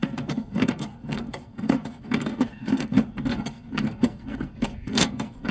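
Hand wrench tightening a brass quick-connect refrigerant line fitting on a mini-split's service valve, with repeated short metallic clicks and scrapes about twice a second and one sharper click near the end. The fitting is coming tight.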